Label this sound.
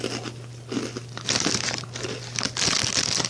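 chip bag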